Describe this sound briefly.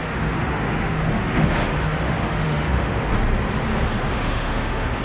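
Steady outdoor background noise with a heavy low rumble that grows a little louder.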